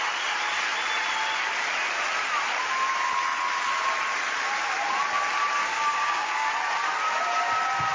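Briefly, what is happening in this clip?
Theatre audience applauding steadily, with long held calls rising over the clapping.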